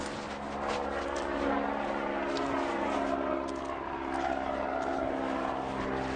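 Helicopter flying low directly overhead, a steady loud drone of rotor and engine that grows louder about a second in.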